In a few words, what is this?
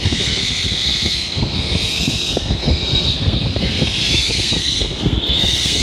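black-winged kite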